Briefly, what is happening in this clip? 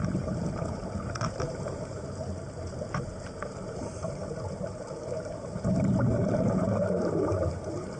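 A scuba diver breathing through a regulator underwater, heard from the camera.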